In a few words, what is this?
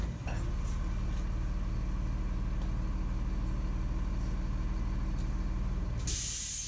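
tow truck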